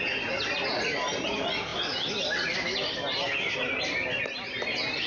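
Many caged white-rumped shamas (murai batu) singing at once: a dense, overlapping mix of whistles, chirps and quick trills. There is one sharp click about four seconds in.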